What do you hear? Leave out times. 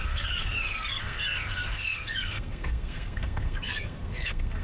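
Water slapping and splashing against a plastic kayak hull, with wind rumbling on the microphone and scattered small clicks and knocks.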